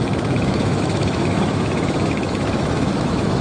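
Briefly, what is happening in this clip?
Engines of several motorized outrigger fishing boats running steadily as they power through the surf, mixed with the wash of breaking waves.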